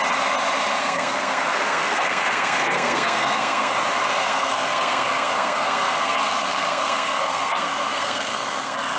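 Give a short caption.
Case IH 8230 combine running steadily while harvesting soybeans: a continuous whir of engine and threshing machinery.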